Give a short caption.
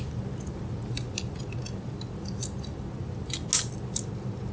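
Small plastic clicks and snaps of Cherry MX stabilizers being handled and fitted into a keyboard PCB. The clicks come irregularly.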